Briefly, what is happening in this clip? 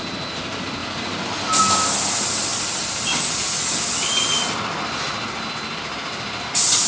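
PAZ 320414 bus running, a steady engine and road noise.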